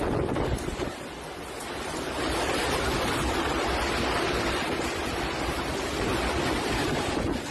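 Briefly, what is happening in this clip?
Tornado wind buffeting a phone's microphone.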